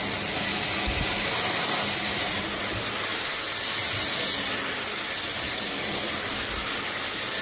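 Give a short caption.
Dyson Airwrap Complete blowing air through its flyaway attachment.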